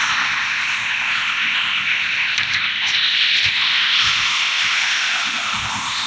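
Steady rushing hiss of water, swelling slightly in the middle, with a couple of faint clicks.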